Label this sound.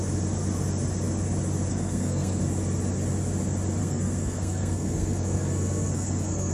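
hum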